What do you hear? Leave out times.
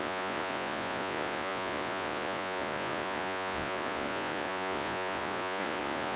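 Steady, even hiss of background noise that does not change.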